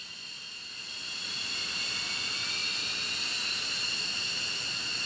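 F-15 fighter jet's turbofan engines whining with several high steady tones over a hiss. The sound grows louder over the first couple of seconds, and its pitch creeps slightly upward.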